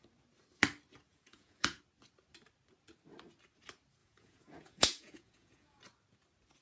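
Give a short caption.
Handling noise as a cardboard backboard is fitted into a wooden picture frame: light rubbing and taps.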